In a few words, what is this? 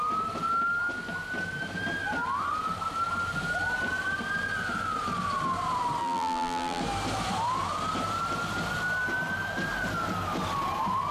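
siren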